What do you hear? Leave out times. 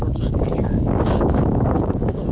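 Wind buffeting the microphone on a moving e-bike.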